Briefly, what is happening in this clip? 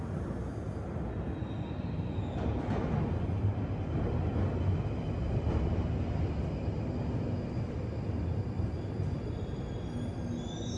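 A London Underground 1995 Stock Northern line train running into the platform from the tunnel.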